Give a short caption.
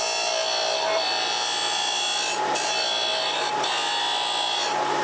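Porter-Cable disc sander running with a steady whine while a steel bracket is ground against its abrasive disc to round its corners.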